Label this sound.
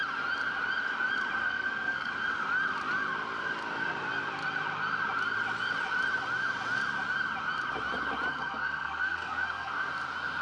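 ambulance siren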